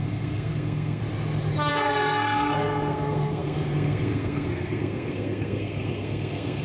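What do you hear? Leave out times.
Container freight train passing.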